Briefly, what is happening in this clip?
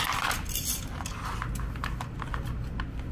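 Steel scissors cutting through the cardboard-and-plastic blister packaging of a toy card, with irregular sharp snips and clicks of the blades.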